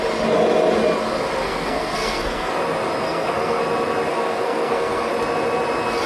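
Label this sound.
vacuum cleaner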